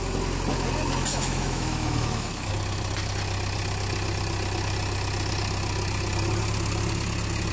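JCB backhoe loader's diesel engine idling steadily, its note changing slightly about two and a half seconds in. A short click about a second in.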